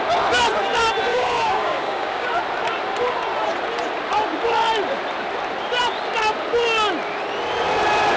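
Football stadium crowd: many voices shouting and chanting at once over a steady crowd roar, with a few sharp claps scattered through and a held chanted note near the end.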